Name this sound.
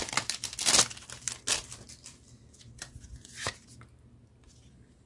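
foil wrapper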